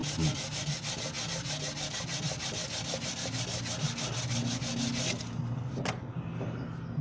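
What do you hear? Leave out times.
Wet-and-dry sandpaper rubbed by hand over the cast-iron gasket face of a Morris Minor cylinder head, in quick, even back-and-forth strokes, dressing the face for a new head gasket.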